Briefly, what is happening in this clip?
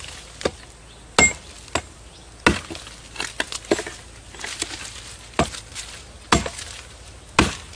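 Hatchet chopping a wooden pole resting on a log.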